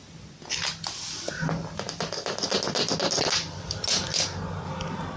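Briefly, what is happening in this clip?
Paper scratch cards being handled on a wooden table.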